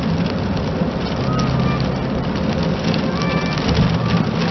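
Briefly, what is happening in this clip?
Raindrops pattering on a car's windscreen and body over the steady low rumble of the car moving on a wet road, heard from inside the cabin.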